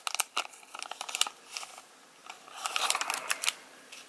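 Foil booster-pack wrapper crinkling and crackling in the hands as the cards are worked out of it. There is a run of sharp crackles for about the first second and a half, then a second stretch of crinkling near the end.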